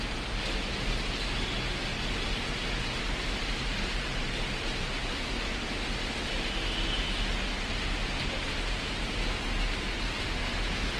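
Steady rain falling on a wet city street: an even hiss with a constant low rumble beneath it.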